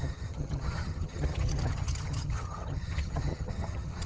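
Wind noise on an action camera's microphone and the rumble of mountain bike tyres on a dirt trail at speed, with frequent short clicks and rattles from the bike over the rough ground.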